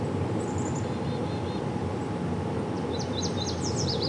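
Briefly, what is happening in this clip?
Steady outdoor background noise with small birds chirping high and quick.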